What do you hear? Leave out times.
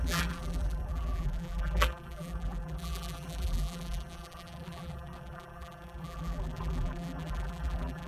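Wheel loader's diesel engine running and revving in repeated surges as it lifts and carries a wrecked car.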